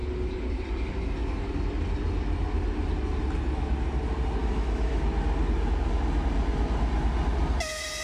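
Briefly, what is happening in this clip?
TEP70 passenger diesel locomotive pulling away.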